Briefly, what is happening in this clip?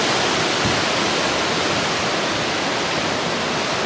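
Steady, even hiss of strong wind and choppy sea.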